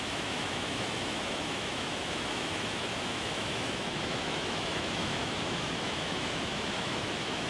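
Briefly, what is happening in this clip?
Waterfall plunging into a rocky canyon pool: a loud, steady rushing of falling water whose tone shifts slightly a few times.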